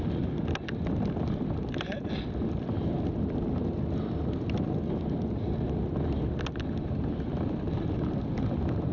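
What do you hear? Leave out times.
Wind buffeting an action camera's microphone: a steady, loud, low rushing noise while the camera moves along.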